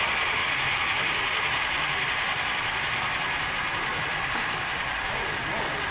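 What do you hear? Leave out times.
HO scale model freight train running along the layout track, a steady rolling noise that slowly fades, with a few light clicks.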